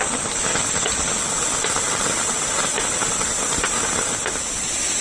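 Steady high-pitched chorus of forest crickets, with six sharp, irregularly spaced clicks over it.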